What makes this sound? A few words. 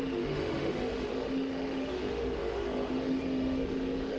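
car engine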